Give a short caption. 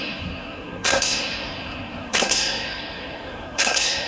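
Carbon8 M45CQP CO2 gas blowback airsoft pistol fired slowly, one shot at a time.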